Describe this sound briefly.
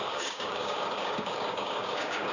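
Motor of a small wheeled firewood splitting machine running steadily as logs are split against its wedge, with a few short knocks of wood.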